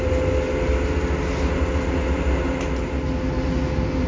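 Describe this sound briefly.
Abrasive sandblasting.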